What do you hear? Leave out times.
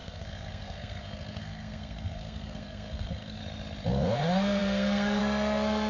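STIHL MS 251 two-stroke chainsaw idling.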